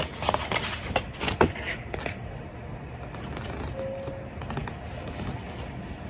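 Paper dust jacket crinkling and rustling as it is taken off a hardcover book and unfolded: a quick run of small crackles and clicks that dies away after about two seconds.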